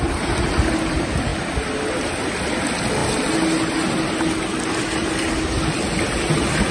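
Sea waves washing and lapping against shoreline rocks, a steady rushing of water.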